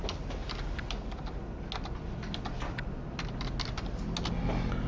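Computer keyboard typing: a run of irregular key taps as a case number is entered.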